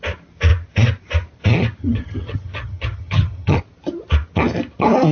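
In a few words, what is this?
dog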